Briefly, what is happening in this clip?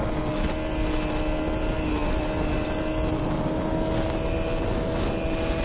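Dirt bike engine under way at road speed.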